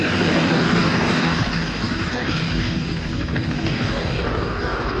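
Helicopter rotor and turbine running steadily while it hovers, with a fast rotor chop and a thin high whine. Over the second half a whine falls steadily in pitch and the sound eases a little.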